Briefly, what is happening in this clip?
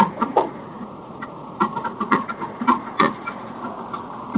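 Small objects being handled on a shop counter: scattered light clicks and taps in two clusters.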